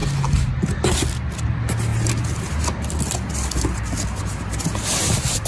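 Cardboard packaging handled and rustled as a hand rummages through a box of dividers: scattered small scrapes and clicks, with a louder rustle about four and a half seconds in, over a low steady hum.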